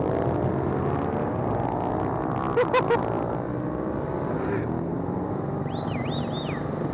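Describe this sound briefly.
A procession of motorcycles and quad bikes riding slowly past, their engines running in a continuous overlapping drone.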